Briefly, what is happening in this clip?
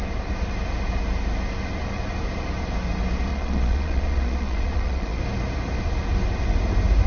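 Car road noise heard from inside the cabin.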